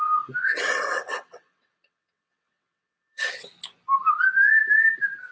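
A man whistling: a few short notes, a brief burst of noise, a pause, then one long whistled note that rises and falls away near the end.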